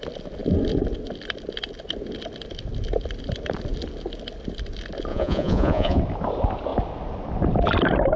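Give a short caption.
Muffled underwater sound of a snorkeler swimming over a reef, heard through a submerged action camera.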